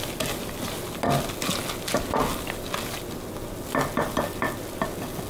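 Wooden spoon stirring wet grated-zucchini batter in a ceramic bowl, with irregular clicks and knocks of the spoon against the bowl and a quick run of them about three and a half seconds in.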